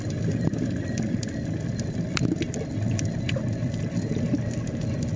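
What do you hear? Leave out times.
Underwater noise picked up through a camera housing: a steady low rumble with scattered clicks and crackles and a faint steady whine, growing louder late on.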